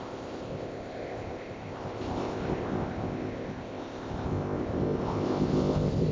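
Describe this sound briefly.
Small ocean waves breaking and washing up onto a sandy beach, the rush of surf swelling and fading with each wave.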